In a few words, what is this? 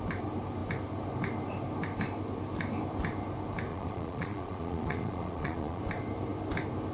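phone keyboard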